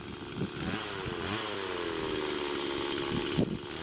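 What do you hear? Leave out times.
Two-stroke chainsaw felling a dead tree.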